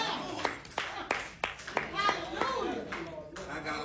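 Scattered, irregular hand claps from a church congregation, mixed with voices.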